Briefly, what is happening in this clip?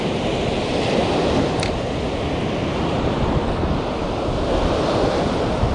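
Mediterranean surf breaking and washing up a sandy beach in a steady rush, with wind buffeting the microphone.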